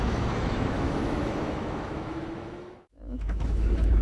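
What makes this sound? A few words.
traffic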